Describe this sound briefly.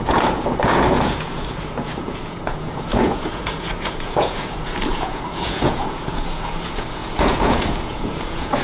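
A proofing cabinet's fan and cooling unit hum steadily.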